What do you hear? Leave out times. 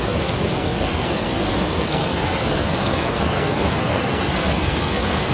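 Waterfall with a steady, unbroken rush of falling water.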